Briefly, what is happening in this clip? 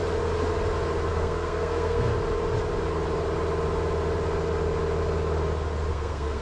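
Jeep Renegade's engine running at low road speed, its pitch rising and falling with the throttle, with tyre noise on a wet road.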